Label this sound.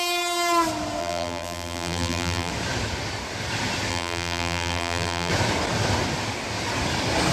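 train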